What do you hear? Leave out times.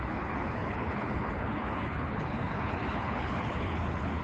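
Steady outdoor rumble of distant engines: a low, shifting hum under a wide hiss.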